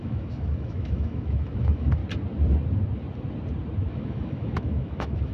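Interior rumble of an intercity coach on the move: steady low road and engine noise, with a few light clicks in the second half.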